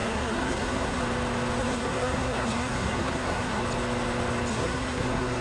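Microwave oven running, a steady electrical hum while it heats an egg in its shell. Faint light ticks recur about every two-thirds of a second.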